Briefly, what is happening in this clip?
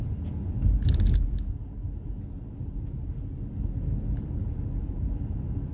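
Steady low rumble of road and engine noise inside a car cabin as it drives on wet pavement.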